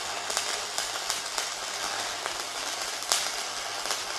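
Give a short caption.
Shielded metal arc (stick) welding arc crackling and sizzling steadily at raised welding current, over a steady low hum.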